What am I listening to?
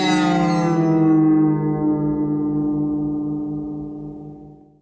Sound effects > Other
TOONBoing-Samsung Galaxy Smartphone, CU Guitar, Boing, Down Nicholas Judy TDC
A guitar boing down.
boing, Phone-recording